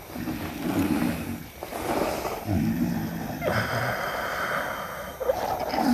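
A man's drawn-out growling, straining grunts and gasps, about three in a row with short breaks between them.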